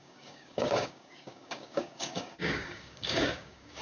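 Handling noises at a work table: a few light knocks and clicks of small objects being picked up and set down, the loudest about a second in. A soft rustle follows in the second half.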